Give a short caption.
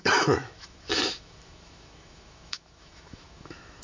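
Pressure flaking: a deer antler tine presses small flakes off the edge of a broken stone arrowhead held in a leather pad.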